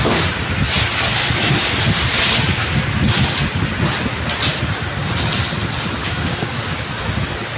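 Steady rushing wind noise with a low rumble from an electric stand fan's airflow blowing across the microphone.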